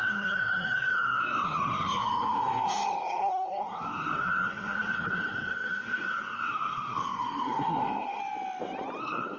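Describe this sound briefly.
2018 E-One Typhoon fire engine's siren sounding a wail.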